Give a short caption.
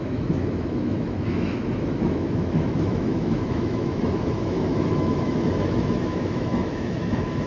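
Yokohama Municipal Subway Blue Line 3000S-type train, with a Mitsubishi IGBT-VVVF inverter, pulling into an underground station. Its wheels rumble and clack over the rail joints with a few sharp clicks, and the inverter adds faint steady tones.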